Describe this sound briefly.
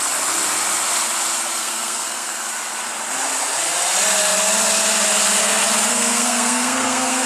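Homemade electric jet-drive kayak speeding up.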